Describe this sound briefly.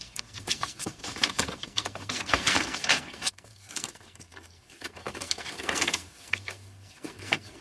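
Small clicks, taps and rustling of bamboo and wooden poles being handled and bound.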